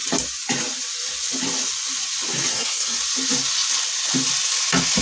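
Peas, capsicum and masala frying on a high gas flame in a nonstick kadhai, sizzling steadily while a wooden spatula stirs and scrapes through them in repeated strokes. Two sharp knocks near the end.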